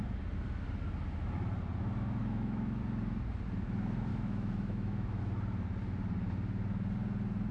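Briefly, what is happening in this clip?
ATV engine running steadily under way, its pitch rising and falling a little with the throttle.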